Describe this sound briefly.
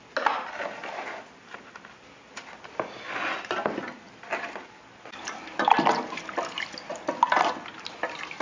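Kitchen knife working fresh carrots on a wooden cutting board.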